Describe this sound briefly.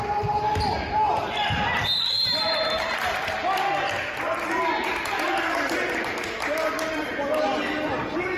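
A basketball being dribbled on a hardwood gym floor, with indistinct shouting voices echoing in the gymnasium.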